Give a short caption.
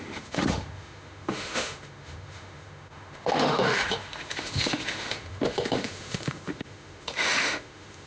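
Cookware clatter: a metal spoon and a pot lid knocking and scraping against a steel pot while biryani is uncovered and mixed, in irregular clusters of clanks.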